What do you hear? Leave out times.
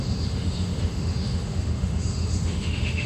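Outdoor ambience of birds chirping and insects calling over a steady low rumble.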